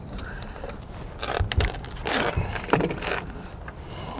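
SIGA Wigluv membrane tape being peeled from its backing and pressed down by hand around a window buck corner: a few short rustling scrapes from about a second and a half to three seconds in, and one more near the end.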